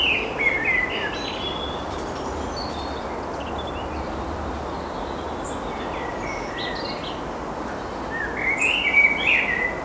Birdsong on the Allotment - A1 and North Hill traffic in the background. Recorded using an Audio Technica AT8022 into a Zoom H4